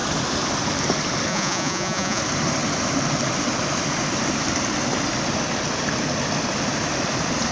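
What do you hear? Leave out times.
River water flowing over and around rocks: a steady rushing sound.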